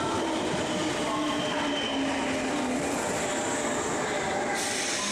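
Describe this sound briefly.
A JR 201 series electric commuter train pulls into a station platform.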